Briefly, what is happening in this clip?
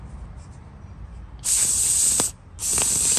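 An aerosol can of parts cleaner sprays in eight short bursts of hiss.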